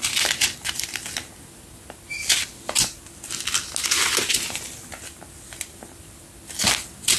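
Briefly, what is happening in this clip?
Small clear plastic zip bags of round diamond-painting drills crinkling faintly as they are picked up and turned in the fingers, in short irregular bursts with pauses between.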